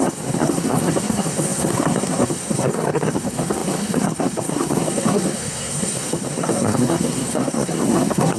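A fishing boat's engine running under a steady hiss of wind and sea, with an uneven rushing and rustling as the squid net comes off the net drum and runs out over the side.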